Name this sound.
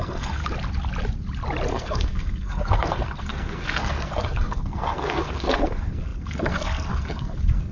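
water splashing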